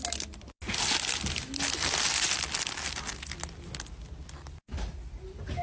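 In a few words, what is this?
plastic packaging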